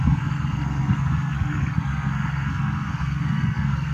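Steady low hum with a fainter hiss above it, running evenly without distinct events.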